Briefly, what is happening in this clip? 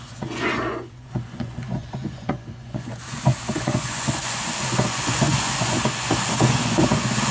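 Hand-cranked Brother drum carder turning with Targhee wool on its fine carding cloth, giving light irregular ticks and rustles.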